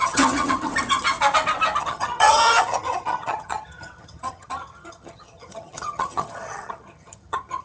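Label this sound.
chicken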